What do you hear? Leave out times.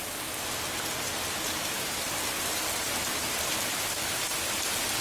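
Heavy thunderstorm rain falling steadily: a dense, even hiss with scattered close drop hits.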